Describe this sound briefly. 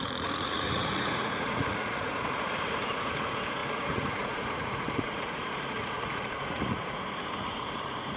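Kubota M6040SU tractor's diesel engine running steadily as it works through a flooded, muddy rice paddy.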